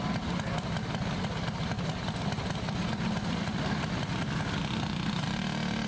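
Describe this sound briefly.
Engine of a winged micro sprint car running steadily, heard from on board, with only small rises and falls in pitch.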